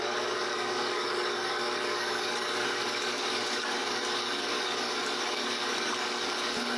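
Stand mixer running steadily, its wire whisk beating egg whites in a stainless steel bowl to make meringue: a steady motor hum, with a second, lower tone joining about six and a half seconds in.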